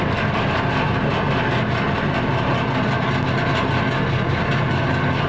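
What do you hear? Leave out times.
Heavy diesel engine running steadily at a constant speed, a loud, unchanging drone.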